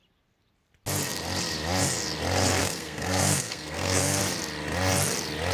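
Petrol brush cutter with trimmer line cutting dry potato stems and weeds, its small engine revving up and down in quick repeated swells. It starts abruptly about half a second in, after near silence.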